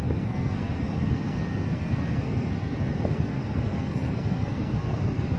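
Steady low rumble of vehicle noise heard inside the cabin, engine and road noise with some wind noise on the microphone.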